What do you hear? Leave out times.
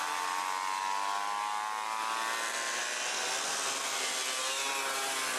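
Several two-stroke moped engines running and buzzing as a group rides, their pitch rising and falling as they are revved.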